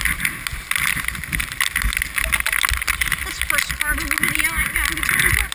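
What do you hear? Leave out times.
Skis sliding over packed snow on a downhill run: a steady hiss with a low rumble and frequent sharp clicks and knocks, heard through a body-worn GoPro.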